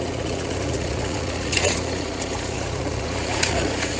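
Boat engine running steadily at trolling speed, a low drone. A short rattle of clicks comes just under two seconds in, with single clicks near the end.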